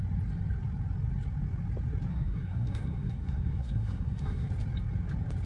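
Steady low background rumble with faint scattered clicks and smacks of eating with the hands.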